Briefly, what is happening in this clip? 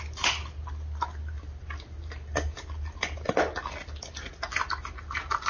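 A greyhound-type dog chewing and crunching raw carrot pieces, a steady run of irregular wet crunches and clicks of teeth.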